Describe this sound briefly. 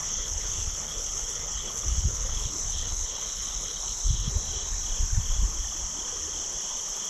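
Steady, high-pitched chorus of insects, with a fainter pulsing trill lower down.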